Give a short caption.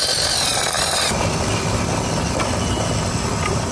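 Small electric drive motor of a homemade radio-controlled model bulldozer whining as it drives over sand.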